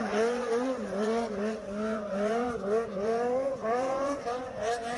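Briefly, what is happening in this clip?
Small race car's engine revving hard through a burnout, its pitch swooping up and down in quick repeated surges as the car spins donuts.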